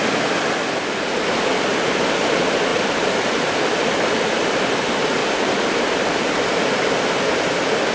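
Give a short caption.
Mountain river rushing over a shallow, stony riffle: a steady, even rush of water.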